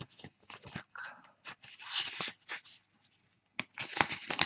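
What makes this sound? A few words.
scissors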